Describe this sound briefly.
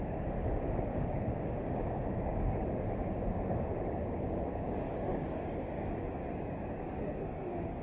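Steady beach ambience: a continuous low roar of surf and wind, with wind buffeting the microphone.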